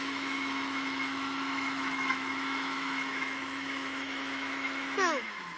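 Electric kitchen blender running at a steady speed, its motor whirring under the noise of the contents, then winding down with a falling pitch about five seconds in.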